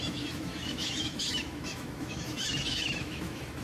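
Birds calling in the surrounding trees: several short bursts of high-pitched squawking and chirping calls, the loudest around one and a half and three seconds in, over a steady low background noise.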